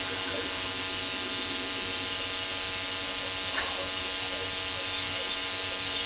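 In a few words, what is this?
insects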